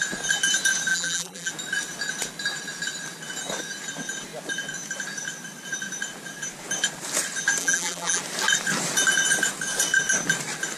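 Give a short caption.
A bell on an English setter's collar ringing steadily as the dog moves through cover.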